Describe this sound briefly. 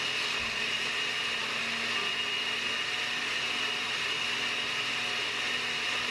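Oster countertop blender running steadily, a constant whir with a steady high whine, pureeing onion, ginger and garlic in a little water.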